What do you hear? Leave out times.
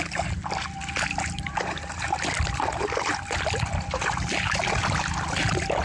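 Wading footsteps through shallow, muddy pond water: irregular splashes and sloshes as feet push through the water and pull out of the mud.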